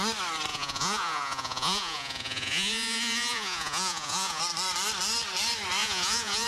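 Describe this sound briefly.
Taylor 50cc two-stroke engine of a 1/5-scale Kraken Vekkta RC buggy being driven hard, revving up and dropping back over and over.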